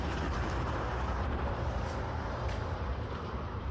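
Road traffic: a passing motor vehicle's road noise with a low rumble, slowly fading away.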